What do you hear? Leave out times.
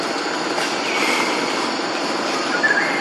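Outdoor ambience.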